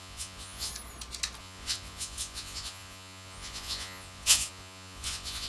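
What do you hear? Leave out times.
Typing on a computer keyboard.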